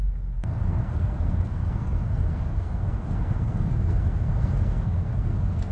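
The 302 (5.0-litre) V8 of a 1966 Ford F100 pickup running steadily under way, with a low rumble heard from inside the cab. About half a second in, road and wind noise step up and hold steady.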